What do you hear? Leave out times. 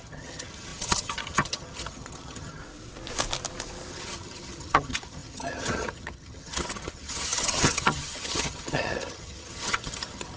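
Footsteps of a person hiking over rocky ground: irregular crunches, scrapes and clicks of boots on stones and gravel.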